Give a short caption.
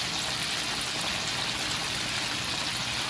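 Hot oil sizzling and bubbling steadily in a wok as coated pieces of lobster and crab deep-fry.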